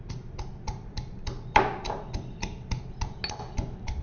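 Stone pestle pounding green chillies in a stone mortar: a steady run of sharp knocks, about three a second.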